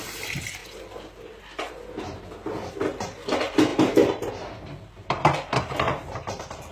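Dishes and cutlery knocking and clattering irregularly in a kitchen sink during hand dish-washing, with a short hiss at the start.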